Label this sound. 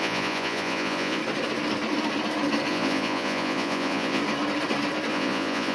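milling machine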